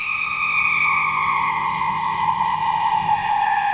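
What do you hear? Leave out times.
Ambulance siren wailing.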